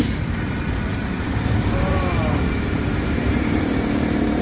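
Steady low rumble of a running vehicle engine, with one sharp click a moment in and a short squeak that rises and falls about two seconds in.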